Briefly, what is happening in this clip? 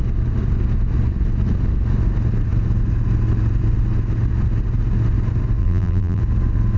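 Yamaha V Star 1300's V-twin engine running steadily while cruising at road speed, its note drifting only slightly up and down.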